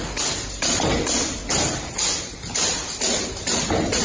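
A regular series of sharp slapping impacts, about two a second, from strikes in a karate tyre conditioning drill.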